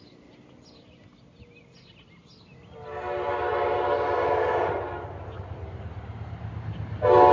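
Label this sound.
train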